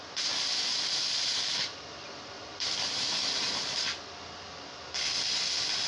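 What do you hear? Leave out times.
Stick (arc) welding a steel pipe handle onto a steel hoe blade.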